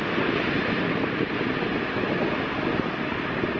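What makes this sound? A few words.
jet engine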